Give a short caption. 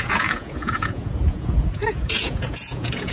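Short bursts of scraping and clattering as a fishing rod and reel are jerked by a strong fish and grabbed.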